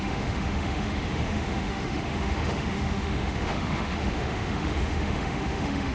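Steady low hum and rush of air inside a Boeing 777-300ER's cabin while it stands at the gate before takeoff: the cabin ventilation running.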